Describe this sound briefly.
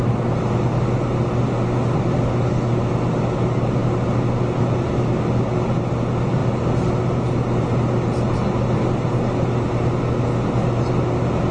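Steady ventilation noise with a low hum underneath and no breaks or changes.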